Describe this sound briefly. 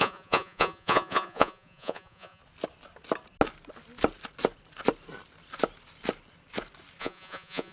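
Cleavers chopping green onions on a wooden chopping block.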